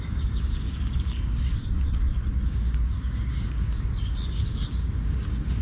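Small birds singing: a run of quick chirps and short downward-sweeping whistles, over a steady low rumble.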